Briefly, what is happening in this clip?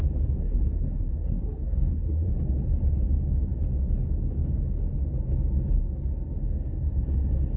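Steady low rumble of a vehicle driving along a road, engine and road noise together, with a few faint knocks.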